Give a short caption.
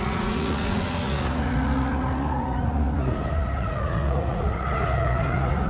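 Car engines revving up and down with tires squealing and skidding, as from cars doing burnouts or drifting, over the steady noise of a busy car meet.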